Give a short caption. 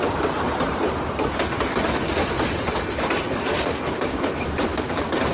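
Passenger coaches of an express train rolling past close by: a steady rumble of wheels on rail, with a rapid, irregular clickety-clack of wheels over rail joints.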